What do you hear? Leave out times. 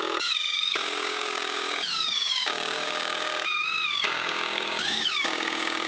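Cordless impact driver driving screws into wooden boards in a string of short runs. Its motor whine rises and falls in pitch in each run, and the runs start and stop abruptly.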